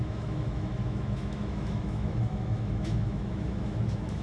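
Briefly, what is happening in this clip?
Diesel railcar running between stations, heard from inside the passenger cabin: a steady engine hum and rolling rumble, with a few faint clicks from the wheels on the track.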